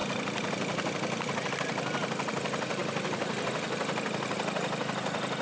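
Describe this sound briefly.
Steady drone of motor vehicle engines, the race convoy's motorbikes and cars, with a low hum and no distinct events.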